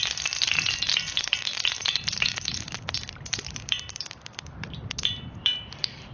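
Vegetable oil crackling and sizzling in a hot frying pan just after being poured in. The dense crackle thins out over the few seconds, leaving scattered pops.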